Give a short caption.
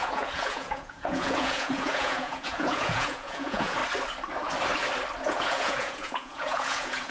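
Shallow water splashing in a narrow stone-lined underground water channel as feet wade through it.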